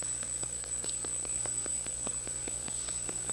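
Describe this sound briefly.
Low electrical hum and hiss of the microphone and sound-system feed, with a fast, even ticking and a thin steady high whine, all at low level; no speech.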